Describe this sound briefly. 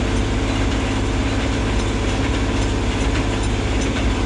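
Tractor engine running steadily under load, a strong low drone heard from inside the cab.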